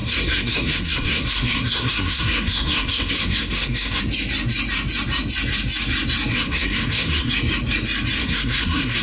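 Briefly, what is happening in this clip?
Blade of a carbon-steel Wakui Shirogami #2 gyuto being stroked back and forth on a wet Arashiyama #6000 water stone: steady, rhythmic scraping of steel on fine stone.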